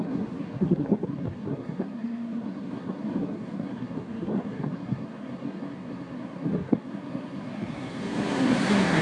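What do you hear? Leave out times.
Tokaido Shinkansen bullet train passing through the station at speed.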